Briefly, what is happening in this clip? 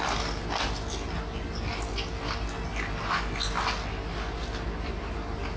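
People eating with their hands.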